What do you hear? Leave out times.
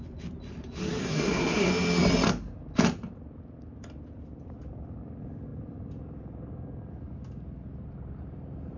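Cordless drill driving self-tapping screws into the sheet-metal body of a school bus, in short bursts.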